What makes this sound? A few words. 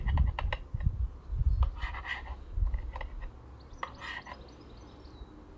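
knife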